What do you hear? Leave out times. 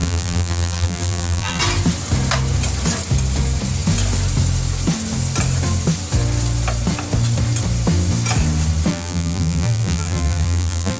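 Chopped onions and green chillies sizzling in hot oil in a nonstick kadai while a spatula stirs them, with frequent clicks and scrapes of the spatula against the pan.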